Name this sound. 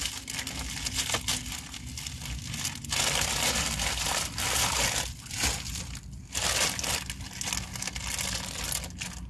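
plastic packaging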